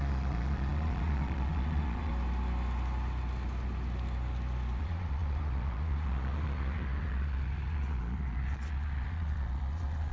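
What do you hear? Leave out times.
Volvo G710B motor grader's diesel engine running steadily at close range, with a whine that wavers in pitch.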